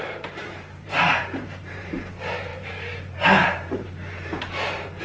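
A man breathing hard from exertion during high-intensity exercise: two loud, forceful exhales about two seconds apart, with quieter breaths between.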